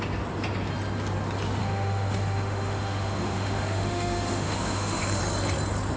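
Outdoor city ambience on a busy pedestrian walkway: a steady low hum under a background wash, with a few faint clicks.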